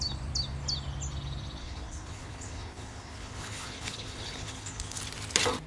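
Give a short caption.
Songbird singing outdoors in three short bouts of quick high chirps, over a steady low hum.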